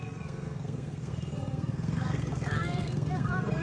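A loud motor engine running and growing steadily louder, with voices over it in the second half.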